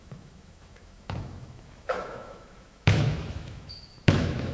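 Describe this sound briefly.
A basketball thudding on a hardwood gym floor and off the hoop during shooting practice, with passes back and forth. There are about eight irregular thuds, each with a long echo that rings out in the big hall.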